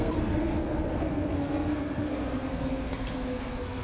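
Elevated train running on the overhead steel structure: a loud, steady rumble with a pitched whine that slowly falls.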